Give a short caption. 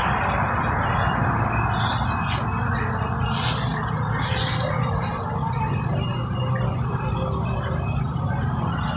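Insects trilling outdoors: a continuous high-pitched drone.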